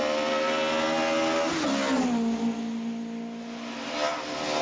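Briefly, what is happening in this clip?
VW Polo 16V hillclimb race car's four-cylinder engine running hard at high revs.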